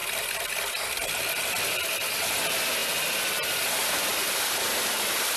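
Carbureted engine of a barn-find Lincoln Continental idling steadily, freshly started after sitting about two years. It sounds nice and runs smoothly, growing slightly louder near the middle.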